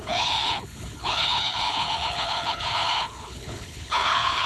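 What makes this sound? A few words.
child screaming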